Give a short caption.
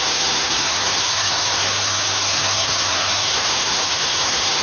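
A row of TX-148 automatic thread-tapping machines and their vibratory bowl feeders running: a steady low hum with a continuous hiss-like rattle of small metal blanks jostling in the bowls, and a few small ticks.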